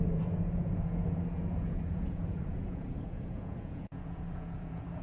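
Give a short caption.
Diesel railcar engine heard from inside the passenger cabin, running with a steady low drone as the train travels.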